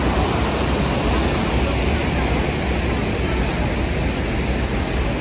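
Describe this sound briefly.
Steady outdoor rush of noise from water flowing in an urban stream, blended with city hum and faint murmur of passers-by.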